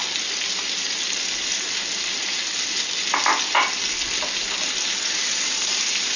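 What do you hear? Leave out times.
Sliced onions sizzling in hot oil in a nonstick frying pan, a steady hiss.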